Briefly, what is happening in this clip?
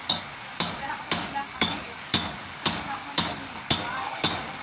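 Hammer striking a steel chisel, cutting through a hollow concrete-block wall.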